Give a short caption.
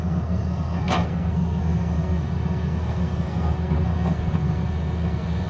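Tata Hitachi crawler excavator's diesel engine running steadily under load, with scattered clanks and knocks from the steel bucket and tracks as it scrapes and levels soil and rock.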